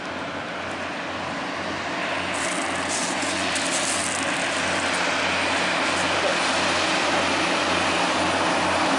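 Diesel engines of heavy-haulage prime movers pulling over-100-tonne excavator loads on multi-row floats, working hard as the convoy approaches: a steady low engine drone that grows steadily louder.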